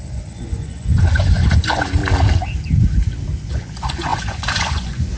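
A hooked fish thrashing at the surface of shallow, weed-choked water, splashing and sloshing in several short bursts.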